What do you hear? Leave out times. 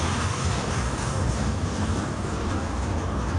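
Freight train of tank cars rolling steadily past, a continuous low rumble of steel wheels on rail with scattered clicks as the wheels pass over the track.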